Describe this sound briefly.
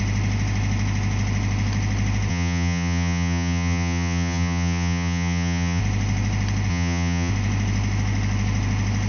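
Harrington generator's engine running steadily at about 1500 rpm, the governed speed for 50 Hz output, with a strong, even low hum.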